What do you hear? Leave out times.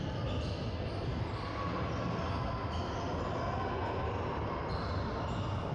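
Sounds of an indoor basketball game: steady crowd noise in a large hall, with the ball bouncing on the court.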